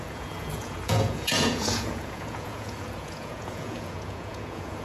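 Two sharp knocks of kitchen utensils against a metal kadai, about half a second apart, over the soft steady bubbling of curry simmering in the pan.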